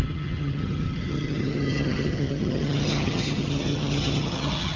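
Jet airliner's engines running loud and steady as it rolls along the runway, with a faint high whine that fades about two seconds in.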